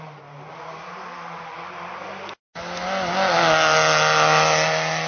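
Rally car's engine at high revs coming up the road and passing close by, loudest about four seconds in and then fading. Just before it arrives, the sound cuts out for a split second.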